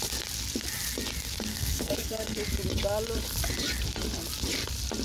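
Green chillies sizzling in hot oil in an aluminium karahi, with a steady hiss and many short sharp clicks, stirred with a metal slotted spoon.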